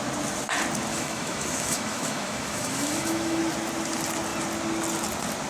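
A hand squishing and kneading wet ground khesari-dal paste in a steel bowl, with one sharp knock about half a second in and a faint steady hum.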